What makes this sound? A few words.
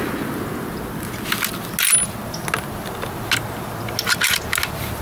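rifle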